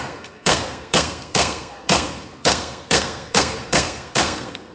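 A .300 AAC Blackout AR-style rifle firing ten semi-automatic shots at a steady pace of about two a second. Each shot rings out with echo off the walls of an indoor range.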